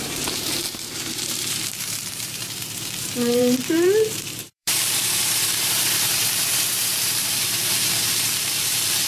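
Steak searing in a hot nonstick frying pan, a steady sizzle. After a brief break about four and a half seconds in, the sizzle is louder and brighter.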